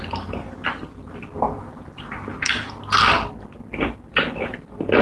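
A man chewing and biting into fried food close to the microphone: irregular wet chews and mouth smacks, louder about two to three seconds in and loudest near the end.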